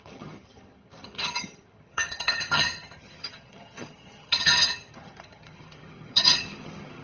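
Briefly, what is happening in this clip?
Pieces of a broken gold-coloured glass piece clinking against each other as they are handled among styrofoam and bubble-wrap packing: irregular sharp clinks.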